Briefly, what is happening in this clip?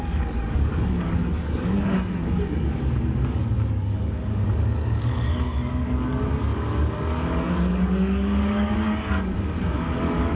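Mk1 Mazda MX-5 race car's four-cylinder engine running hard at racing speed.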